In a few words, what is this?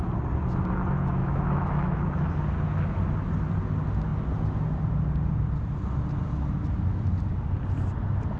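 traffic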